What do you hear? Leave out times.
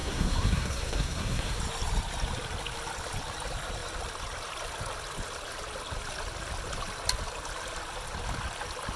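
Shallow creek water running and trickling steadily over rock.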